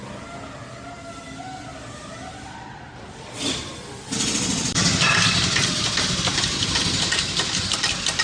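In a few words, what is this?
shop press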